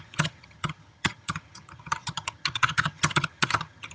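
Typing on a computer keyboard: irregular key clicks, with a quicker run of keystrokes near the end.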